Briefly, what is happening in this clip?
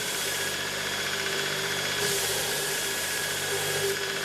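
A power tool running steadily.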